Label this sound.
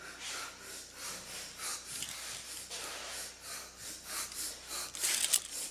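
breathing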